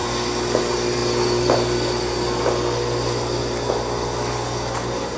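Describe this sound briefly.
Low, steady electrical hum of a quiet room, with a few faint ticks scattered through it.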